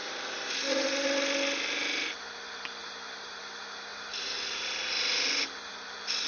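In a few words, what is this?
wood lathe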